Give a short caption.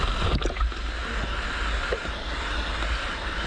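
Small waterfall pouring over a rock into a pool, close to the microphone: loud, steady rushing and splashing water.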